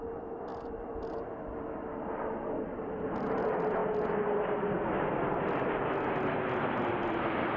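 Formation of F-15 fighter jets flying overhead: twin-engine jet noise that grows louder about two and a half seconds in and then holds, with a steady whine that slowly drops in pitch as they pass.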